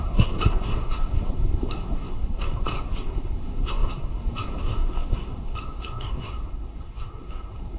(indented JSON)
{
  "title": "Field off Barric Lane, Eye, Suffolk, UK - rusty, abandoned sugarbeet harvester",
  "date": "2022-04-21 14:00:00",
  "description": "rusty, abandoned sugarbeet harvester, warm sunny day in April with winds gusting across field of Spring wheat with wren.",
  "latitude": "52.29",
  "longitude": "1.16",
  "altitude": "52",
  "timezone": "Europe/London"
}